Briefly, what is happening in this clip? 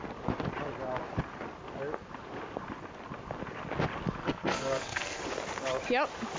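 Footsteps pushing through dense forest undergrowth: leaves and brush rustling, with frequent twigs snapping underfoot and a few louder snaps.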